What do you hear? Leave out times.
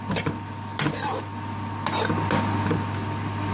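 A metal spoon scrapes and clinks against a steel pan, stirring onions and spices as they fry.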